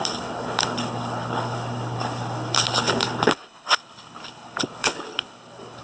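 Steady low hum with scattered light clicks and taps. A sharp click comes a little past the middle, and then the hum stops and it goes nearly quiet, with a few faint clicks.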